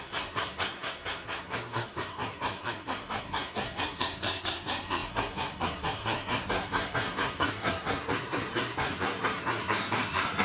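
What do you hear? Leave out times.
Narrow-gauge K-28 class 2-8-2 Mikado steam locomotive No. 473 working steam as it approaches.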